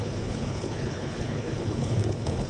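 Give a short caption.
Car interior driving noise: steady low engine and tyre rumble heard from inside the cabin.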